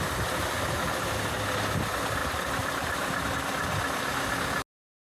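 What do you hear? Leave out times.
Scania R580 truck's V8 diesel engine idling steadily.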